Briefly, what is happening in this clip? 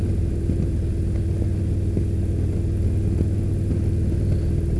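Touring motorcycle's engine running steadily while riding at cruising speed on a road.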